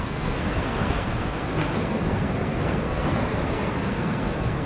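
Sea surf breaking and washing against rocks in a steady rushing noise, with wind on the microphone.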